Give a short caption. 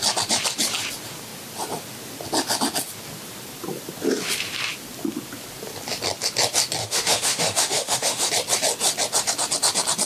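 Nail file rasping across fingernails in quick back-and-forth strokes.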